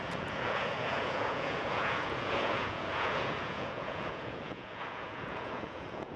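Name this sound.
airplane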